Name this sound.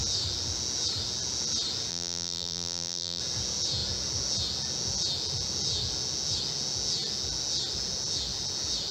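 insects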